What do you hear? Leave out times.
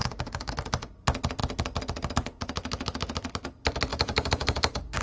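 Random typing on a Clueboard mechanical keyboard with SKCM Orange Alps switches, Signature Plastics DSA keycaps and a metal Alps plate in an acrylic sandwich case: a fast, dense stream of key clicks.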